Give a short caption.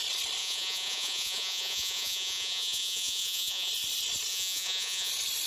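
Vaporella steam cleaner jetting steam over a car engine bay to rinse off degreaser.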